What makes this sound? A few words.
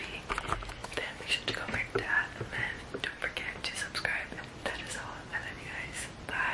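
whispering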